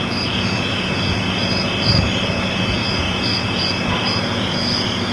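Night insects chirping: a steady, high, pulsing chirp repeating a few times a second, with one soft low bump about two seconds in.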